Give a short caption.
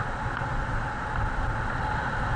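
Mountain bike riding fast over a dirt forest trail, heard through an action camera: steady tyre and wind rumble with frequent clicks and rattles as the bike goes over bumps.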